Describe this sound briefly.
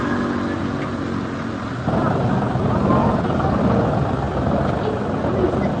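Car engines running close by in street traffic, a steady low hum.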